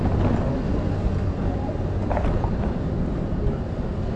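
City street ambience: a steady low rumble of traffic with faint passing voices.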